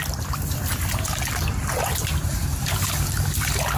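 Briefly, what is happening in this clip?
Shallow muddy water sloshing and trickling as hands grope through it for snails.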